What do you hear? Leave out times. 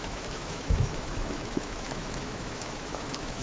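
Meltwater dripping from snow-laden pine trees as the snow on the branches thaws: faint, scattered drops pattering down like light rain.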